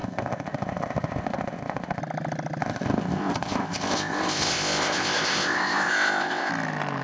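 Unmuffled small motorcycle engine idling, then revved up and back down in the middle, with a few sharp knocks as the revs rise, and settling back to idle near the end. It is running with its silencer removed.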